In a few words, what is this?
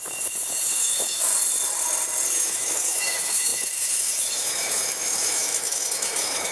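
freight train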